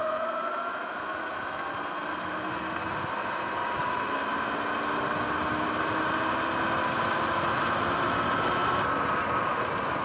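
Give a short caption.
Sur-Ron X electric dirt bike's motor whining as it rides.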